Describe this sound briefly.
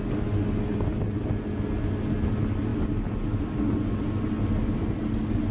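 1995 Mazda Miata's 1.8-litre four-cylinder engine running hard at track speed through an MBS aftermarket exhaust, heard inside the open cabin together with wind and road noise. The engine note holds steady.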